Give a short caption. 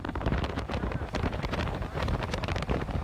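Wind buffeting the microphone over the low rumble of a vehicle driving along a road.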